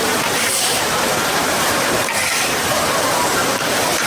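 Street-food cooking: a steady sizzling hiss of food on a hot cooking surface, with a few sharp clicks of metal utensils and short louder flares of sizzle.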